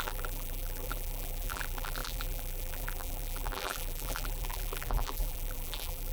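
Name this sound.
plastic bag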